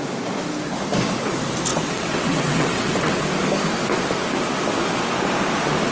dessau - dessaucenter interior
shoping center, dessau, einkaufcenter, dessaucenter, innen, parkhaus, parking
29 October 2010, ~18:00